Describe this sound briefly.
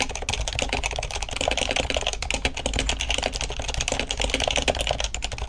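Computer keyboard typing: a fast, continuous stream of key clicks.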